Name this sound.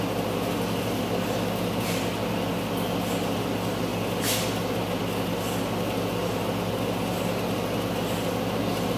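machine hum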